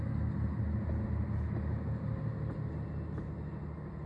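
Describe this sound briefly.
Budd RDC rail diesel car's underfloor diesel engines running with a steady low drone.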